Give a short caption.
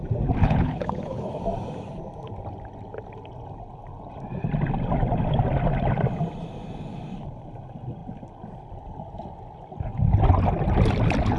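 Scuba regulator breathing heard underwater.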